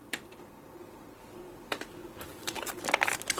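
Handling of a Blu-ray steelbook in a clear plastic protector case: a single light click, another about a second and a half later, then a run of soft plastic clicks and rustling near the end as the case is picked up and moved.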